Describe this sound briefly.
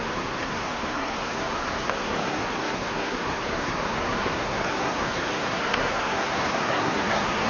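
Rushing creek water, a steady hiss that grows gradually louder while approaching the footbridge over it.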